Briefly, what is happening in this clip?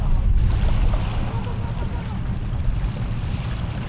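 Wind buffeting the microphone.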